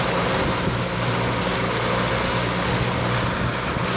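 Outboard motor on an aluminum bass boat running steadily under way, with a broad rush of wind and water over it.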